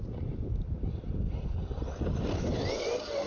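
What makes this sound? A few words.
RC car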